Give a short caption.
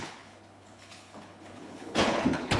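A string of short kitchen handling noises: plastic cling wrap pulled from its roll and crinkled around bagged frozen king crab legs, plastic bags rustling, and refrigerator door and drawers opening and closing.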